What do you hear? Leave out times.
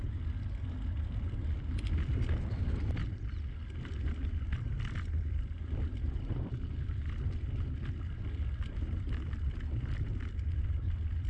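Wind buffeting the microphone while cycling: a steady, loud low rumble with a few light clicks.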